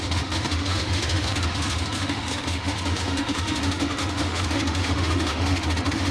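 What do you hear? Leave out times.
Pro stock 4x4 pulling truck engine idling steadily with a deep, even rumble.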